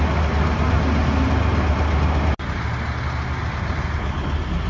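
Engine of the heavy lifting equipment idling steadily, a low hum. It cuts out for an instant about two and a half seconds in and carries on a little quieter.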